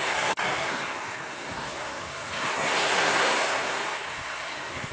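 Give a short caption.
Ocean surf.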